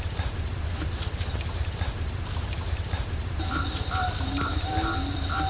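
Outdoor field ambience over flooded paddy water: a steady low rumble like wind on the microphone, and a high chirp pulsing about twice a second. From about three and a half seconds in, frogs start croaking in short calls that repeat in an even rhythm.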